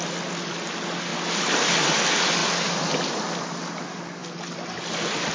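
Small waves washing up on a sandy beach, the wash swelling about one and a half seconds in and then easing off, over a steady low hum.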